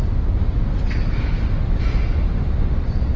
in the Park, Bird calls, Traffic Sound